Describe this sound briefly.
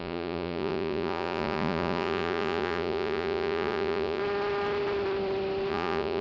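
RC model plane's motor heard from the onboard camera, a steady whine with wind rush over the microphone.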